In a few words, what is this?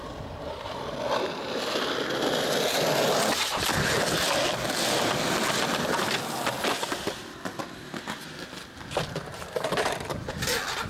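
skateboard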